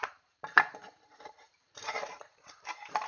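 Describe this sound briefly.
Plywood offcuts being handled, slid and knocked together on a concrete floor, in irregular bursts of scraping and clattering.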